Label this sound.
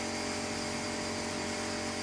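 spray gun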